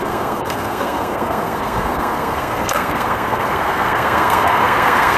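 A shotgun being handled and loaded at a shooting bench, with one sharp click about two and a half seconds in, over a steady low outdoor noise.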